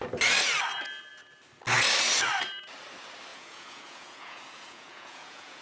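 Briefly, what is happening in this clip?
A handheld propane torch hissing steadily while its flame scorches a thin wooden slat.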